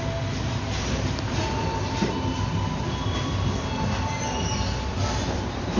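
Passenger train coach heard from inside as the train pulls slowly out of the station: a steady low rumble of the moving carriage, with a few faint thin high tones over it.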